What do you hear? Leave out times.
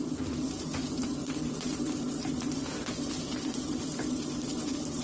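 Butter sizzling in a hot nonstick griddle pan, a steady hiss with many small crackling pops, as pancake batter is scooped in. A steady low hum, the air fryer running, sits underneath.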